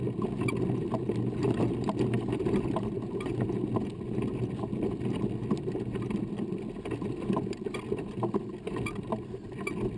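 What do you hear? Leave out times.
Running wheelchair's tyres rolling over a dirt and gravel road: a steady rumble with scattered crackle of grit and small stones.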